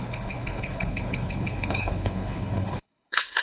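Ticking of a Universal Geneve dress watch at 21,600 beats per hour, about six ticks a second, amplified by a timegrapher over a low hum. It cuts off about two and a half seconds in, followed by one short faint sound.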